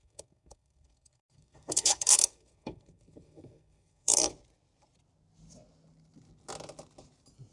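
Nylon zip tie being pulled through its locking head in three short zipping pulls, about two seconds apart, tightening it around a plastic connector enclosure, with faint handling noise between the pulls.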